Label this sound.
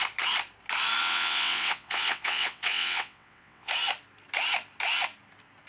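cordless drill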